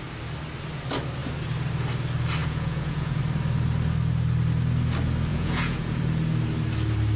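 Hands squishing and pulling apart a stiff, fluffy cloud slime, giving four short soft crackles or pops. Underneath is a low steady hum that grows louder.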